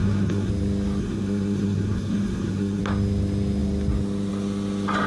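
Rocket jukebox's steady electrical hum once the record has ended. One sharp click comes about halfway through, and a few light clicks near the end.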